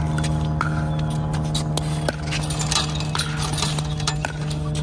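Pickleball paddles striking the ball and the ball bouncing on the hard court: about half a dozen sharp pops, irregularly spaced, over a steady low hum.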